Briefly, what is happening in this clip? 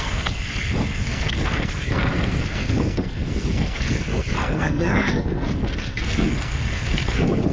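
Wind rushing over the camera's microphone during a fast mountain bike descent on a dirt trail, with the tyres rolling over dirt and roots and the bike's chain and frame rattling at each bump.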